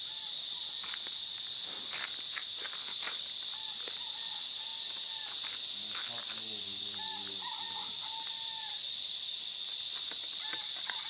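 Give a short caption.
Cicada chorus: a deafening, steady, high-pitched drone that never lets up.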